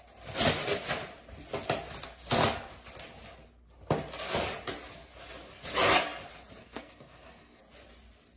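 Clear plastic furniture wrap crinkling and rustling as it is cut with scissors and pulled off a pedestal table. There is a series of loud rustling bursts over the first six seconds, and fainter handling after that.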